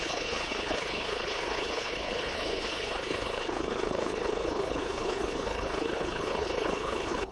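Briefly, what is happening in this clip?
Ambulance helicopter running on a snowfield: steady rotor and turbine noise.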